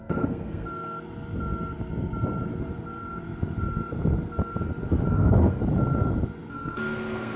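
Motion warning beeper on the heavy-load transporter carrying the rocket tank, beeping in one high tone about twice a second over a rumbling vehicle noise that is loudest about five and a half seconds in. Near the end the beeping gives way to a single steady tone.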